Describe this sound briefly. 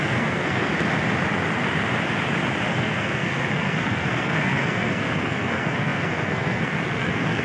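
Muddy floodwater of a swollen hill river rushing and churning over broken concrete structures, a steady, loud, unbroken water noise.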